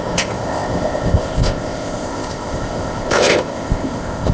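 Propane turkey-fryer burner running with a steady rumbling roar under the fryer pot, with a few brief knocks, the loudest about three and a third seconds in.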